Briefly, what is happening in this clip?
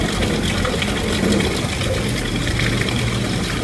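Steady running water, an even rushing hiss that does not change.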